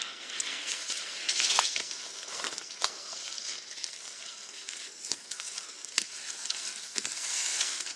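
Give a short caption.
Rural outdoor ambience.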